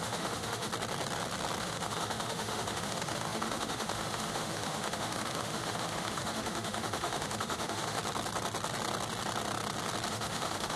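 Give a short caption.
Top Fuel dragster's supercharged nitromethane V8 idling before its run: a loud, steady, rapid crackling rattle that does not change.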